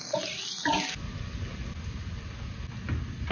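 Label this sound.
hiss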